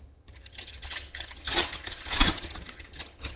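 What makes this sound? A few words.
card pack wrapper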